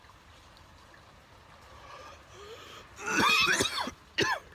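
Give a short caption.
A man coughing and clearing his throat hard after inhaling smoke from an onion used as a pipe.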